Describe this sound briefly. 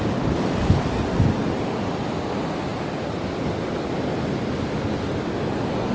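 Small sea waves breaking and washing up over shallow sand: a steady surf wash.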